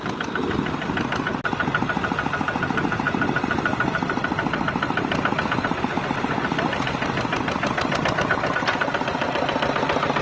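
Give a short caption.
Farm tractor's diesel engine running steadily under load while its rear rotary tiller churns through wet paddy mud, with a fast, even ticking over the engine.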